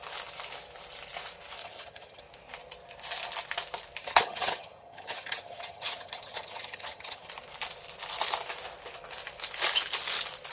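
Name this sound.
plastic packaging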